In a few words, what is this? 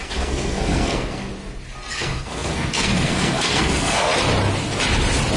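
hoe scraping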